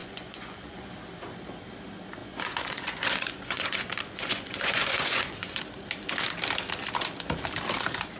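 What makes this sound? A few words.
gas stove igniter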